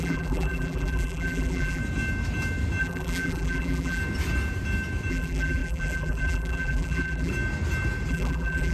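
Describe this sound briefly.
Freight train passing a grade crossing.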